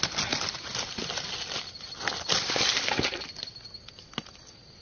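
Rustling and crackling of dry forest leaf litter and twigs being disturbed while mushrooms are picked, busy for the first three seconds and then dying away.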